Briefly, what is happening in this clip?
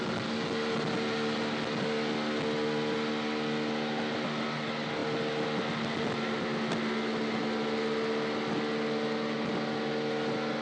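Auto rickshaw engine running hard at a steady speed, heard from on board as a loud, steady drone.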